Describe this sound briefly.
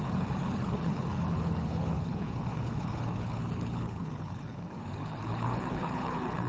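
Zlín Z-50 aerobatic planes' six-cylinder Lycoming piston engines running at low taxi power, propellers turning, with a steady drone.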